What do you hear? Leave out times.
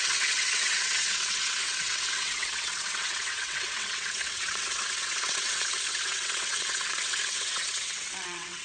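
Hot oil sizzling steadily as pieces of golden pomfret pan-fry in an electric pressure cooker's inner pot.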